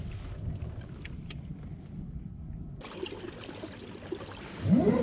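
Wind rumbling on the microphone, then from about three seconds in water trickling and splashing along the hull of a moving kayak, with a few small ticks. Near the end comes a brief loud rising sound.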